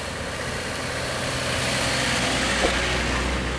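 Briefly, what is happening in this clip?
A heavily loaded Hino dump truck's diesel engine labouring up a steep grade, its steady note creeping upward in pitch and growing louder as it approaches.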